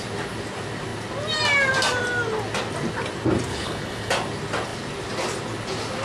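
A domestic cat meowing twice: a long, falling meow about a second in and a shorter, rising-then-falling meow near the end. Soft clicks from eating by hand at a plate, and one sharp knock midway.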